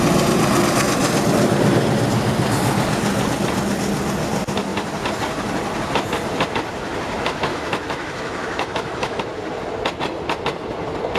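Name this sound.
train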